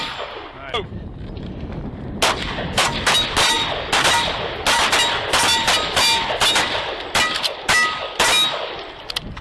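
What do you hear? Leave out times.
Pistol shots at steel targets, the plates ringing with a short metallic ding after hits.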